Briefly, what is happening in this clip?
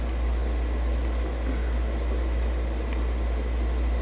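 Room tone: a steady low hum under an even hiss, unchanging throughout, with a faint tick or two.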